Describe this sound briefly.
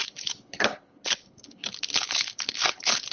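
A few light clicks of cards being handled.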